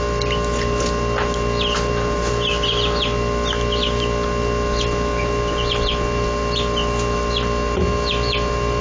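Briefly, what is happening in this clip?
Barred Rock chicks, 17 days old, peeping in many short high chirps over a steady electrical hum.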